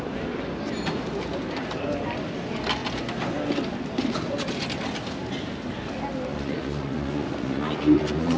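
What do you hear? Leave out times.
Outdoor ambience of a busy pedestrian plaza: passersby talking in the distance, with birds calling, and scattered light clicks and footsteps.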